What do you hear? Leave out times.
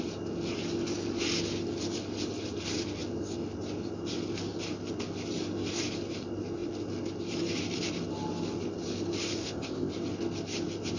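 Soft, irregular rustling and rubbing of hands in plastic gloves working food, over a steady low hum.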